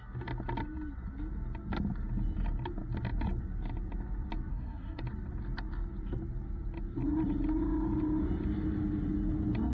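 Wind and road rumble on the microphone of a moving electric scooter, with frequent short clicks and knocks. A steady hum joins about six and a half seconds in.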